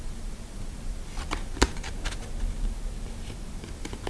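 A printed paper leaflet being handled and turned over in the hand, giving a few scattered soft crackles and clicks of paper over a faint low hum.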